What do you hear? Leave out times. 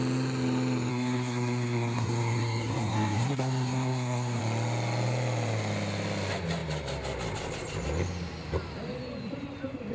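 Turbocharged diesel engine of a modified New Holland pulling tractor at full throttle, dragging a weight sled.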